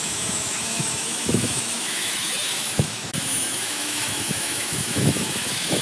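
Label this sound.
hiss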